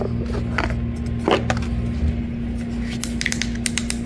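Light clicks and taps from handling a small switch panel and its cardboard-and-foam packaging, a few scattered at first, then a quicker run of small clicks near the end, over a steady low hum.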